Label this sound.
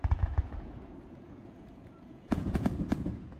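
fireworks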